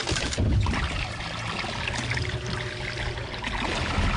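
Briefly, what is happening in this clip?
Water sloshing and splashing around a small boat being worked through shallow water, with a steady low rumble and a few sharp knocks.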